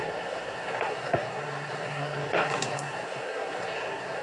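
Light handling clicks and taps from a heavy battery cable and its crimped ring terminal being worked by hand, over a steady low hum. There are two small clicks about a second in and a sharper one about two and a half seconds in.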